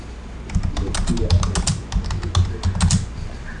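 Typing on a computer keyboard: a quick run of key clicks that starts about a second in and stops shortly before the end.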